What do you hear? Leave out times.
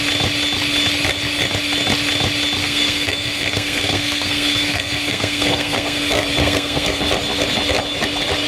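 Electric hand mixer running at a steady speed with a high whine, its beaters whisking egg yolks, sugar and mascarpone in a stainless steel bowl.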